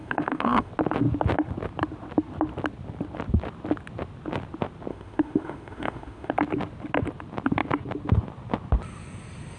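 Plastic bottle being handled and rubbed against stone, giving irregular clicks, taps and crackles, dying down about a second before the end.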